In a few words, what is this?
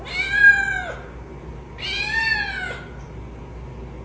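cat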